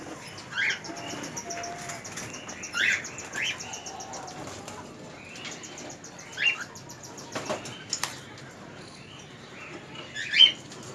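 Cockatiels calling: a handful of short, sharp rising chirps, the loudest near the end, over continuous softer chatter and quick ticking from the flock.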